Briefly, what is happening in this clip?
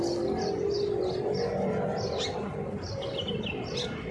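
Small birds chirping over and over, many short high chirps scattered throughout.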